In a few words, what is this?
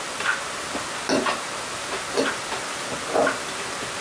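clock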